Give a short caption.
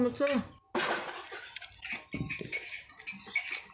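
Close-up eating sounds: small clicks and scrapes on a plate as rice is scooped up by hand.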